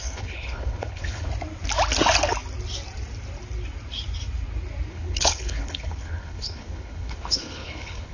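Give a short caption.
Water in a small concrete farm tank moving quietly: faint lapping with a few small splashes and drips.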